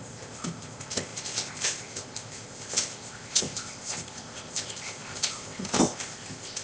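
Five-week-old border collie puppies moving about and playing, their paws and claws making light, irregular pattering and clicking on a hard floor.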